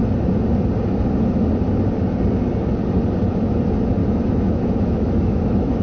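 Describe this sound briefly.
Steady low rumble of an idling vehicle, heard from inside its cab, unchanging throughout.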